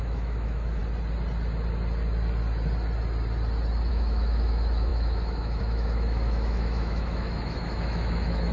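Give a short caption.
Scania truck's diesel engine idling steadily.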